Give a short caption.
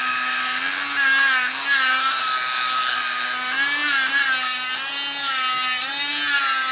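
Small USB-powered mini vacuum cleaner running: a steady motor whine whose pitch dips and wavers briefly several times.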